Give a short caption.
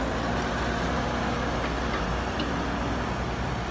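Caterpillar E120B hydraulic excavator running steadily under load, its diesel engine humming with a steady hydraulic whine as it swings and dumps soil.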